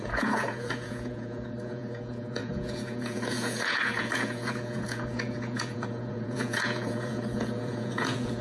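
Cheap USB-powered Phission soundbar putting out a steady low hum, with a handful of short clicks and knocks, the loudest about three and a half seconds in.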